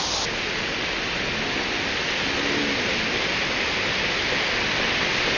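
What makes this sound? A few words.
ambient noise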